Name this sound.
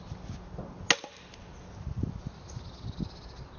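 axe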